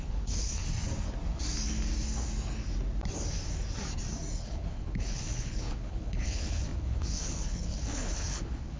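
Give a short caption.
Stylus drawing brush strokes on an iPad's glass screen.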